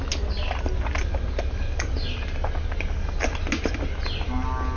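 Close, wet chewing and mouth clicks of someone eating fatty mutton curry and rice by hand, over a steady low hum. A few short high chirps falling in pitch sound in the background, and a held, pitched call begins near the end.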